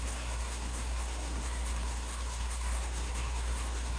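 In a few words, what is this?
pencil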